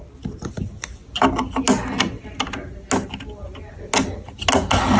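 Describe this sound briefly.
Irregular clicks and taps of fingers and wires handled against the metal mounting plate and plastic housing of a fire alarm speaker strobe as wires are fed through it, coming in clusters with short pauses.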